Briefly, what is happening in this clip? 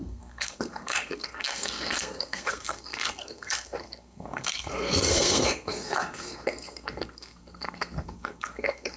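Close-miked eating sounds: biting and chewing cream tteokbokki.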